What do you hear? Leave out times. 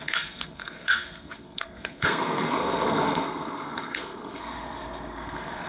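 Butane torch clicking a few times.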